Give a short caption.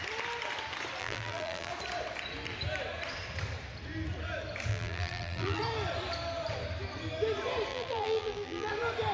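A basketball being dribbled on a hardwood gym floor, with many indistinct voices of players and spectators echoing in the large hall.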